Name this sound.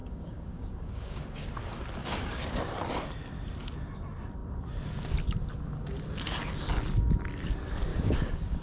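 wind noise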